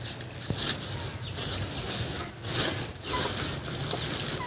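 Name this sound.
plastic bag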